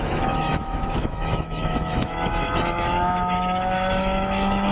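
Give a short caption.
A Porsche 968's 3.0-litre four-cylinder engine heard from inside the cabin on track. Its note falls early on.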